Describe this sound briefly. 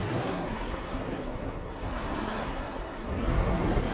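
Small lake waves lapping and breaking on a pebble shore, with wind buffeting the microphone.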